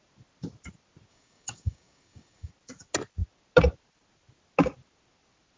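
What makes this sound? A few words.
computer keyboard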